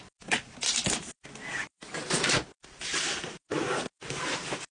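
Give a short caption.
A string of short household tidying sounds, cut one after another with abrupt silent gaps between them: rustling fabric, the click and scrape of plugs pulled from a wall socket, and charger cables being handled and dropped into a drawer.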